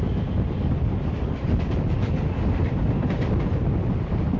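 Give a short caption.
Rushing running noise and wheel-on-rail clatter from an Indian express train at speed, heard at an open coach doorway with another train's coaches running alongside on the next track. Wind buffets the microphone and rail clicks come through now and then.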